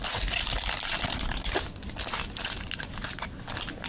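Plastic wrapper of a trading-card pack crinkling as the cards are handled, irregular rustles that are dense for about two seconds and then thin out.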